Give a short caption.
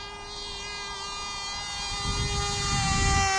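Cox TD .010 glow engine running in flight on a small RC plane: a thin, high, steady buzz whose pitch dips and rises slightly as the plane manoeuvres. The engine is down on power, which the owner puts down to a worn piston and cylinder. Several gusts of low rumbling noise come and go over it.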